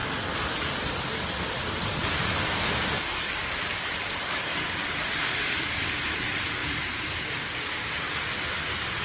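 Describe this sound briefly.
Battery-powered Plarail toy trains running on plastic track: a steady whir of small motors and gears with the rattle of plastic wheels.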